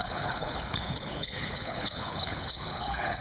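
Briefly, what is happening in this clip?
Basketball game sounds: indistinct voices of players and onlookers, with a basketball bouncing on the hardwood court.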